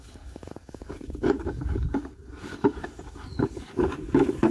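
Irregular knocks and scraping as a plastic tub holding bamboo pipe traps is set down and handled on a dirt bank, with the sharpest knocks near the end.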